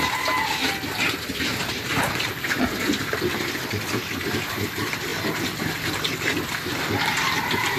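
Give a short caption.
Young pigs grunting and moving about a concrete pen, with many small knocks and scuffs throughout and a few short higher-pitched calls.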